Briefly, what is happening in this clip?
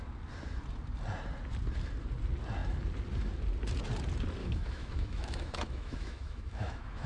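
Mountain bike riding over a dirt singletrack: wind rushing over the camera microphone and the tyres rumbling on the ground. The bike rattles and knocks over bumps.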